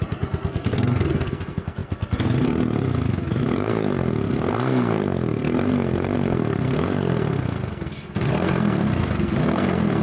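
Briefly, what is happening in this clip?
TVS Apache RTR 180's single-cylinder four-stroke engine revved again and again through a new Akrapovic slip-on exhaust with its dB killer still fitted.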